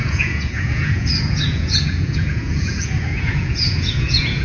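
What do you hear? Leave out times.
Small birds chirping in short, scattered calls over a steady low rumble of outdoor background noise.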